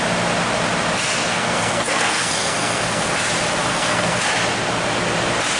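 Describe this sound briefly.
Large thermoforming machine running.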